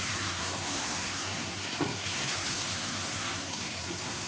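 Okra and beef curry sizzling in a non-stick wok as it is stirred with a spatula, with a steady frying hiss and one short knock of the spatula against the pan about two seconds in.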